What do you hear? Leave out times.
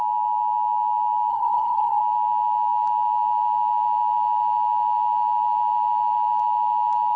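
Emergency Alert System tones.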